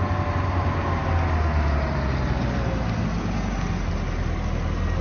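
Mercedes-Benz SLK 55 AMG's V8 engine running as the car rolls up at low speed: a steady deep rumble, with a few engine tones easing down in pitch over the first three seconds as it slows.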